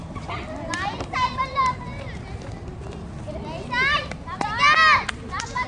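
Girls shouting and calling out during a field game: a few short high-pitched calls about half a second in, then louder calls with rising and falling pitch around three and a half to four and a half seconds in.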